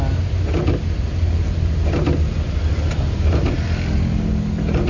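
Suzuki Carry 1.0 engine running steadily, heard from inside the cab while driving in heavy rain. Windscreen wipers knock across the glass about every second and a half.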